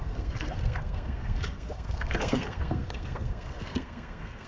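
Canoe paddle strokes splashing and dripping in choppy lake water, with water lapping at the hull, over a steady low rumble of wind on the microphone.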